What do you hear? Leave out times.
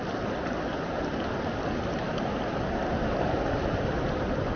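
Steady rushing of a river current: an even, unbroken wash of water noise.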